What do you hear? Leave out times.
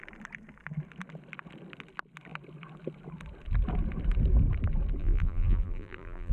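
Underwater sound picked up by an action camera in its waterproof housing: muffled water rush and low rumbling from movement through the water, with a dense crackle of small clicks throughout.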